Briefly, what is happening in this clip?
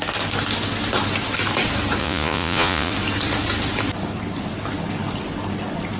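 Seafood sauce sizzling and bubbling in a hot frying pan as liquid is worked in, with a few sharp metal clinks of a ladle and spoon against the pan over a steady low hum.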